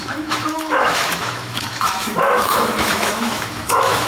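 A dog barking several times in short bursts.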